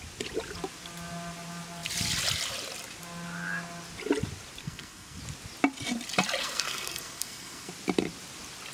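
Water splashing and trickling as a hand dips and scoops in a water-filled clay pot, in irregular sloshes. A low steady humming tone is held twice for about a second each in the first half.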